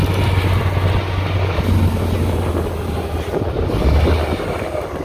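Komatsu GD625A motor grader's diesel engine running as it works along a dirt road, with wind buffeting the microphone.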